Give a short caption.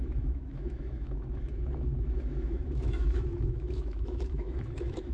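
Mountain bike ride on a dirt trail: wind buffeting the microphone and tyres rolling over the ground make a steady low rumble, with scattered clicks and rattles from the bike over rough spots.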